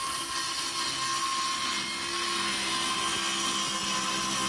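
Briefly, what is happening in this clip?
DeWalt DCS393 20V cordless circular saw cutting through a plywood sheet: a steady motor whine over a hissing cut, with scattered knocks.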